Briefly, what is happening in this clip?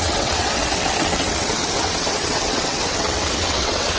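Storm water gushing out of a building's drainpipe in a thick jet and splashing down onto the pavement: a steady, loud rush of water.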